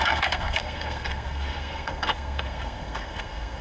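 Kayak paddles and gear being handled: a quick cluster of knocks and clatter in the first second, then two single knocks about two seconds in, over a steady low hum.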